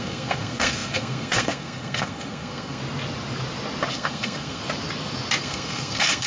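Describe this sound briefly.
Irregular sharp clicks and knocks, about fifteen scattered through, some in quick clusters, over a steady hiss.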